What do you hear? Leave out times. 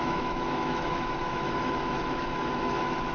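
RK 74 tractor's diesel engine running steadily, heard from inside the cab while driving, its pitch shifting slightly a few times as engine speed changes.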